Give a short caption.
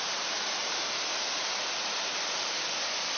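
Tall, narrow waterfall falling steadily onto rocks and a shallow plunge pool: a constant rushing hiss of water, more hiss than rumble.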